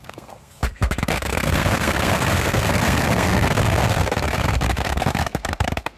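Black Cat Firecracker Bomb, a packed ball of firecrackers, going off: a sharp first bang about half a second in, then a dense, unbroken rattle of cracks for about four seconds, thinning into scattered single bangs that stop shortly before the end.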